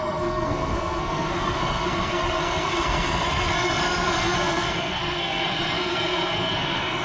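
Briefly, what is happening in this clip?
Model jet turbine engine running steadily: a loud rushing noise with a layered whine whose pitch drifts slowly upward.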